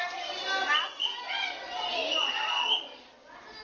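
Overlapping children's voices, excited chatter, calls and laughter from a group of middle-school students, with a brief high-pitched note a little past halfway.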